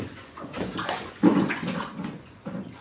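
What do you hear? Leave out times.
Water splashing and sloshing in a shallow inflatable paddling pool as a Rottweiler steps and paws about in it.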